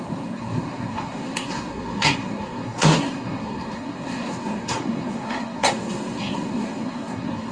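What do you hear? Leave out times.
Scattered clicks and knocks of condiment bottles and food being handled on a metal baking tray.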